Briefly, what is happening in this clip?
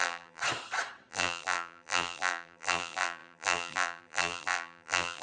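Zoll AutoPulse mechanical CPR device.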